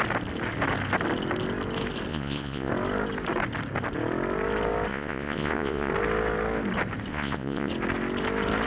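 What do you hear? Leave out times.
Open 1000-class UTV engine revving hard while racing, its pitch climbing and falling over and over as the throttle is opened and lifted for the turns, with scattered sharp knocks and rattles from the machine over the rough track.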